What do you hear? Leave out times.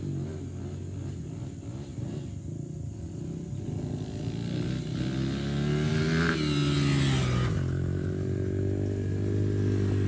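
Small youth dirt bike engine revving as the bike rides toward and past close by, getting louder.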